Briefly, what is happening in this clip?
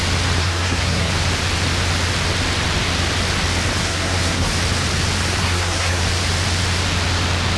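Robinson R22 helicopter in steady cruise flight, heard from the cabin: a constant low engine and rotor drone under heavy wind rush.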